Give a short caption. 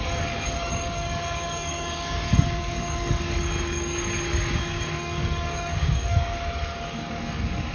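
Radio-controlled model helicopter, a Super Voyager E wearing an Ecureuil scale body, flying: a steady whine from its motor and rotors that slowly bends in pitch as it passes and heads away. Wind knocks on the microphone now and then.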